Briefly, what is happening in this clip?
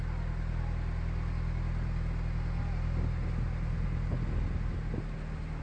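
Small boat's engine running steadily under way, with water and wind noise.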